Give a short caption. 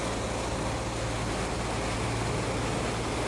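Motorboat under way at steady speed: a low, even engine hum under a loud, constant rush of wind and water.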